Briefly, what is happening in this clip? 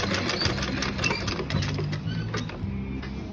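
Sewing machine stitching at speed, a rapid even clatter of the needle mechanism over a low motor hum, as a zipper is sewn onto fabric.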